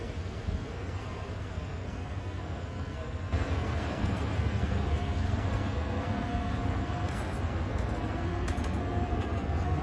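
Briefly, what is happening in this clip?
Outdoor ambient noise.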